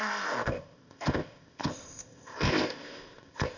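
Cordless impact driver running a screw into a cabinet hinge: a short spell of motor whine, its pitch dropping as it ends, then several short staccato clattering impact bursts as the screw seats, the sign that the screw is tightened properly.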